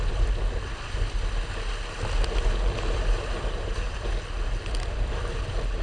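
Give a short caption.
Water rushing and splashing along the hull of a Hobie Tandem Island trimaran sailing fast, with wind buffeting the microphone in a steady low rumble.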